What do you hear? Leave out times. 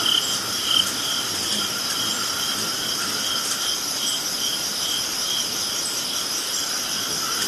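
Forest insect chorus.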